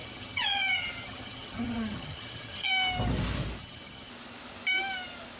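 Domestic cat meowing: three short meows about two seconds apart, each falling slightly in pitch, with a lower, shorter call between the first two. A low muffled bump comes about three seconds in, just after the second meow.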